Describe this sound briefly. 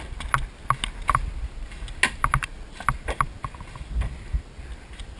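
Paintball fire.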